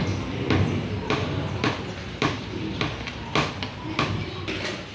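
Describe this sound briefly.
A wooden stick stirring a lemon juice and caustic soda mixture in a plastic bucket, ticking against the side at a regular pace.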